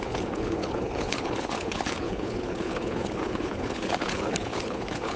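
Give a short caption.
Downhill mountain bike riding a rough trail, heard through a camera mounted on the bike: a steady rush of tyre and wind noise with frequent rattles and knocks as the bike bounces over the ground.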